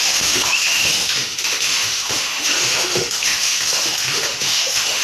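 A cat's claws scrabbling and sliding on a smooth bathtub as it darts about inside the tub: a dense, continuous scratching and scuffling made of many quick strokes.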